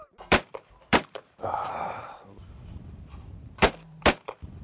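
Over-and-under shotgun firing: four sharp reports in two pairs, each pair about half a second apart, the first pair about half a second in and the second near the end.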